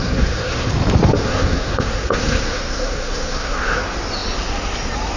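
Two sharp wooden knocks about a third of a second apart, the second slightly louder, from a wooden double-knocker box strapped to a tree. The device imitates the double-knock drumming of Campephilus woodpeckers to call them in. A few fainter clicks come just before.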